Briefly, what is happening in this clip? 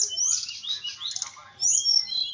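Songbird singing without pause: a fast, varied stream of high chirps, trills and short whistles.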